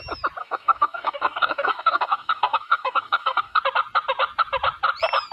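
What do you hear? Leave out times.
Chukar partridges calling back and forth.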